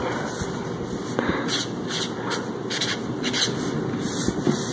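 Permanent marker drawn across lined paper in a series of short, quick strokes, each a faint scratchy rub of the felt tip on the page.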